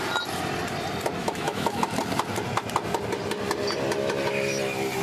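A motor vehicle's engine idling steadily, with a run of light metallic clicks and taps from about a second in to past the middle as the brake shoes are worked against the drum-brake backing plate.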